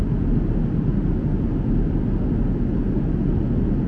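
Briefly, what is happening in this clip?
Steady low rumble of jet airliner cabin noise in flight.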